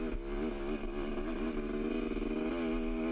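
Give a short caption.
A 1985 Honda ATC250R three-wheeler's two-stroke single-cylinder engine running hard under the rider on sand, its pitch climbing and falling with the throttle.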